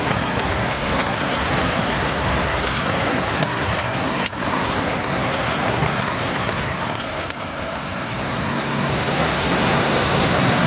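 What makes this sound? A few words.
rain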